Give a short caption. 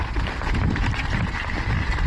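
Mountain bike rattling and clattering down a rocky trail, tyres crunching over stones, under heavy wind buffeting on the microphone and a flapping rucksack strap.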